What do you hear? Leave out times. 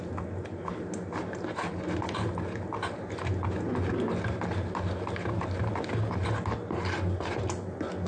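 Metal spoon stirring and beating a runny flour-and-egg batter in a plastic container: wet scraping with clicks and taps of the spoon against the sides.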